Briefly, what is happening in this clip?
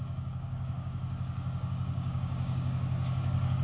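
Two Class 68 diesel locomotives running in tandem, their engines a steady low drone that grows louder as they approach.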